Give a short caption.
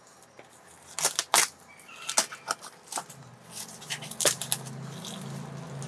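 Scissors snipping and a woven plastic sack being ripped off a taped cardboard parcel: a string of sharp, irregular snips and tearing sounds.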